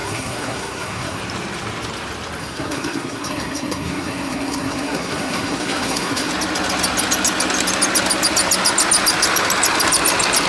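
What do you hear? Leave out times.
Garden-scale model train running on the layout.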